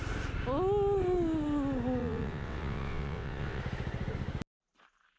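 Motorcycle engine running loudly, revving up about half a second in and then falling slowly in pitch as the throttle eases. The sound cuts off suddenly near the end.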